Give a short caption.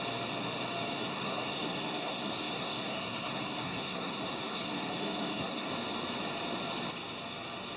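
Steady rush of water circulating through marine holding tanks, with the running of their pumps and aeration.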